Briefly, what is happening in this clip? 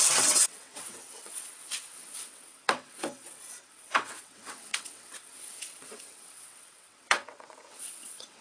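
A hand wire brush scrubs a rusty steel billhook blade.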